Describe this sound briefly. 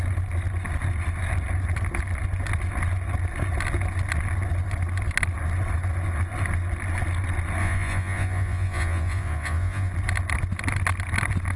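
Steady rumble of tyre rolling and wind noise on a camera clamped to a mountain bike's seat post, riding over a gravel and dirt trail, with a constant low hum and frequent small rattles and knocks from the bike.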